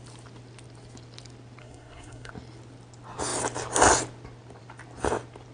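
A person slurping ramen noodles off chopsticks, with faint chewing at first, then two quick loud slurps a little past halfway and a shorter one near the end.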